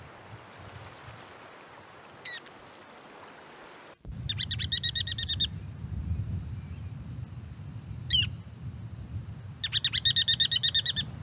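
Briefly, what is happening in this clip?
Ruddy turnstone calling.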